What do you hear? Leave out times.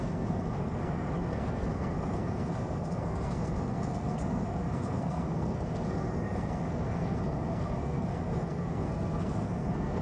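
Cat D8K crawler dozer's diesel engine running loud and steady while pushing snow, heard from the operator's seat, with the steel tracks clattering underneath.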